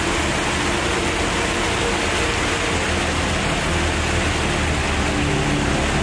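Muddy slurry pouring from a vacuum street sweeper's opened rear sewage-tank door onto the ground, a steady rushing splash. The truck's engine runs underneath.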